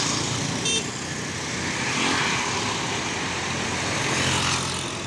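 Slow, heavy traffic: bus and motorcycle engines running as they crawl past. The low rumble builds as a Harapan Jaya intercity coach draws close, about four seconds in. A brief high beep sounds about a second in.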